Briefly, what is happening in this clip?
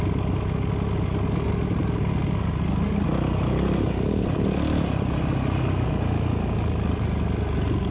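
Dirt bike engine running steadily while the bike rides a rough dirt trail, its pitch shifting a little with the throttle.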